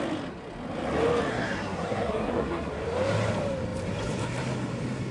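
Isuzu D-Max V-Cross pickup's diesel engine revving under load on a steep dirt climb, its note rising and falling and then holding higher in the second half, over the hiss of tyres churning and spraying loose soil.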